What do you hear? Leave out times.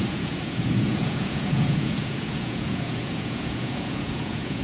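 Heavy rain pouring steadily onto a wooden deck and lawn.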